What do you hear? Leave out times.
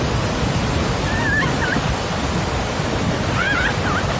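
Large waterfall close by, a steady, loud rush of falling water and spray.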